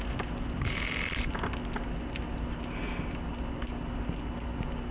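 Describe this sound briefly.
A hedgehog anointing itself: faint rapid wet clicks of its mouth smacking and licking as it works up froth.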